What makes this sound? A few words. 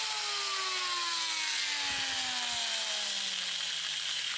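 angle grinder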